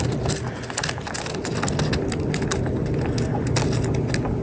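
Dwarf hamster nibbling a treat: a faint, irregular run of small crisp clicks, several a second.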